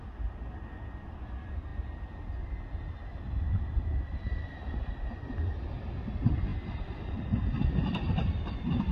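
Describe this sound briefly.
Siemens Avanto tram-train running along the track.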